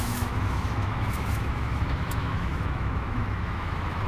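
Routemaster double-decker bus's diesel engine running steadily at road speed, with road and wind noise, heard from inside the upper deck.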